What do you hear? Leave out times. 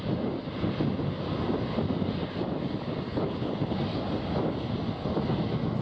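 Jet engines of an easyJet Airbus A319 airliner running steadily as it moves along the runway, a continuous rumble with a faint whine above it.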